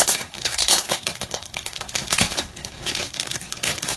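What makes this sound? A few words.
plastic packaging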